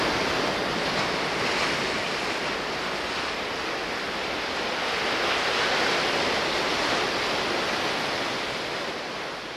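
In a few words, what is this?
sea waves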